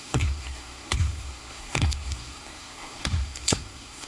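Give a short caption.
A small axe splitting short lengths of firewood into kindling.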